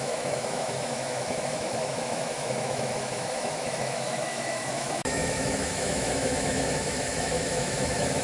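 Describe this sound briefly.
Homemade used-oil stove burning with air forced in through its feed pipe: a steady rushing roar of fire and air.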